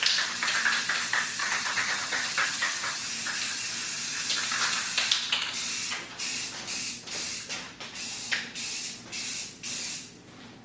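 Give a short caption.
Aerosol spray can hissing as lines are sprayed onto a wall.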